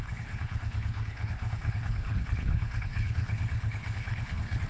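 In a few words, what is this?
motorcycle engine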